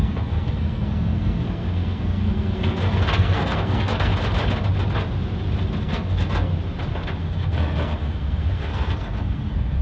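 A car driving in heavy rain: steady low engine and tyre drone with rain hissing and pattering on the car, the rain noise swelling for a couple of seconds a few seconds in.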